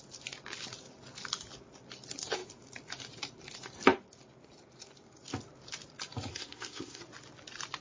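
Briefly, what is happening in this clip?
Plastic shrink wrap being torn and peeled off a paperback book: a long run of crinkling and crackling.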